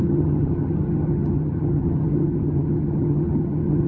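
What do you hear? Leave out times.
Steady cabin noise inside a Boeing 737-800 in flight: the CFM56-7B jet engines and the airflow over the fuselage make an even, low drone that holds level throughout.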